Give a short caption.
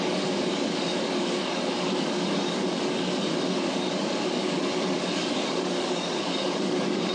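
Boeing 747-8's four GE GEnx-2B turbofan engines running while the jumbo jet taxis in: a steady, loud rush with a thin high whine held throughout.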